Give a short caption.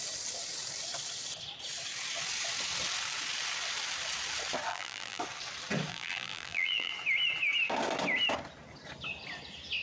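Butter sizzling in a hot non-stick pan.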